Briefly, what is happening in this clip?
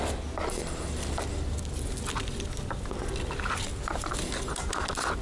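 Irregular clicks, snaps and rustling of hands working bamboo stakes in among the branches of a potted blueberry bush and tying the branches to them.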